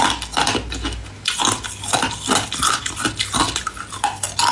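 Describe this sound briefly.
Teeth biting into and crunching a slab of hard ice: a quick, continuous run of crackling crunches and squeaky scrapes as pieces snap off and are chewed.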